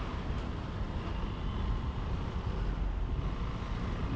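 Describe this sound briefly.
Motorcycle riding through city traffic: steady engine and wind rumble on the onboard mic.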